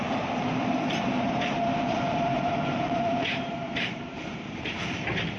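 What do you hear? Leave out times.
A goods train passing close by. The locomotive goes by first with a steady drone.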